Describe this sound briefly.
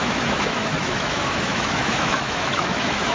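Steady rushing of fast-flowing floodwater.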